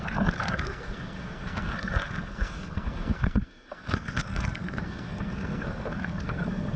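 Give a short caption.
Water rushing and splashing over the rounded blocks of a small weir, heard from right inside the cascade with water hitting the camera.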